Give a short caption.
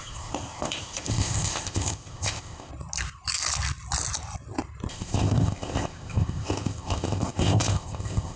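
Close-miked chewing with irregular crisp crunches, as someone eats a meal of rice with crunchy krupuk crackers.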